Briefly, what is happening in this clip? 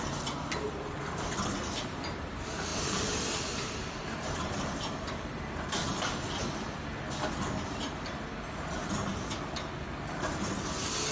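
Automatic wire mesh welding machine running while it produces 358 fence mesh, a steady clattering machine noise with sharp clicks and knocks.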